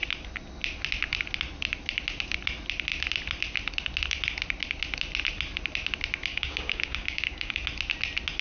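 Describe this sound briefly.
Fast typing on a Jris75 mechanical keyboard with stock HMX Macchiato linear switches, no plate, foam and TX stabilizers: a dense run of key clacks.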